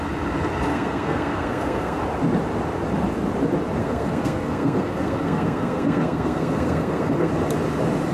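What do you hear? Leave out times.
Aonami Line electric commuter train running at speed, heard from behind the driver's cab: a steady rumble of wheels on rail with a faint steady whine and a few sharp clicks.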